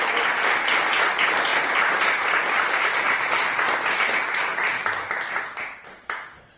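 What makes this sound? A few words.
applause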